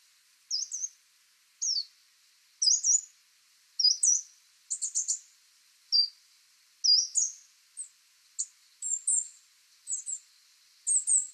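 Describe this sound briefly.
Coal tit calls.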